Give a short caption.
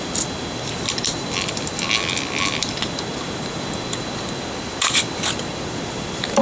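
Scattered small clicks and light knocks from a Shakespeare Wonderspin 2661 closed-face spinning reel being handled, its handle and parts taken off and fitted back. The clicks come irregularly.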